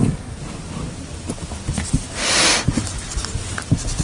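Felt-tip marker on paper: soft taps and short scratches as writing starts near the end, with a brief breathy rustle a little past halfway.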